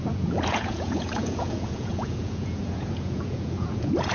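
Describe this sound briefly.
Gentle lapping and trickling of lake water around someone standing waist-deep, over a steady low hum.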